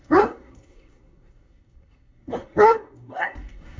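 Large black-and-tan dog barking at a closed front door: one bark, a pause of about two seconds, then three more barks in quick succession.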